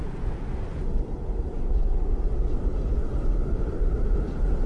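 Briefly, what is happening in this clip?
Wind gusting against the microphone.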